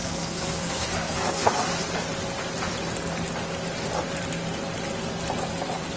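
Pancetta, onions and butter sizzling steadily in a hot sauté pan as sherry wine is poured in, with a steady low hum underneath.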